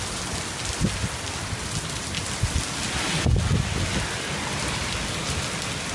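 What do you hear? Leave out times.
Torrential monsoon downpour: a steady hiss of heavy rain pouring onto pavement, cars and roofs.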